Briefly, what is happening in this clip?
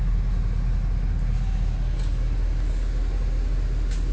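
Steady low hum of the Ford E350 van's engine idling, heard from inside the passenger cabin.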